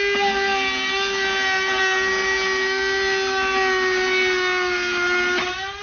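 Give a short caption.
Dremel rotary tool whining at high speed while cutting holes in a thin plastic panel.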